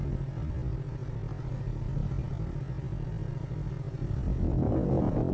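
Steady low rumble of a moving vehicle, with wind buffeting the microphone, swelling louder about four and a half seconds in.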